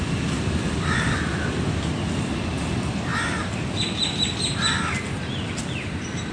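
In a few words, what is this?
bird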